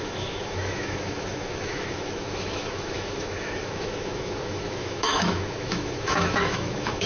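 A metal spoon knocks and scrapes against metal cooking pots as boiled rice is spooned onto cooked vegetables. A few sharp clinks come in the last two seconds, over a faint steady hiss.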